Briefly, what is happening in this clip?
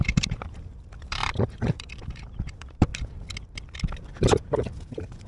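Irregular sharp metal knocks and clicks with scraping and a few brief squeaks, as the three-piece hydraulic gear-pump casing of a John Deere Model M tractor is worked apart by hand with tools; it comes apart only with difficulty.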